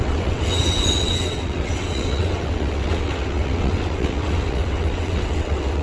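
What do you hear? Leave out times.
R142 subway car running at speed, heard from inside the car: a steady rumble of wheels on rail and running gear.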